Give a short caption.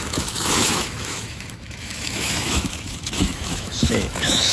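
Folded nylon inflatable fabric rustling and a plastic bag crinkling as hands rummage through the box, with a few brief soft knocks.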